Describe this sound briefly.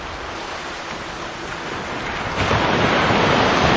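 Wind buffeting the camcorder microphone with a steady rushing hiss.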